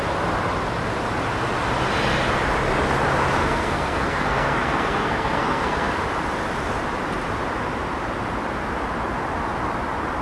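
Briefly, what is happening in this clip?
City street traffic.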